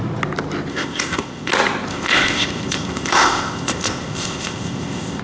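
Phone battery being seated in a rugged phone's plastic battery compartment: a run of small clicks and taps, with three sharper clicks in the middle as it is pressed into place.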